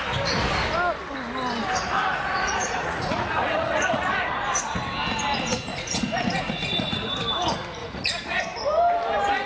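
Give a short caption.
Basketball bouncing and dribbled on a gym floor during live play, with players and spectators calling out, all echoing in a large indoor sports hall.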